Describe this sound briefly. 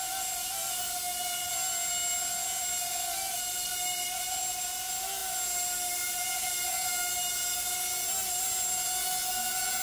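Hubsan H107D micro quadcopter hovering, its four small coreless motors and propellers giving a steady high whine.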